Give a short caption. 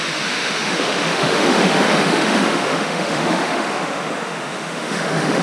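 Sea waves breaking and washing up a shingle beach.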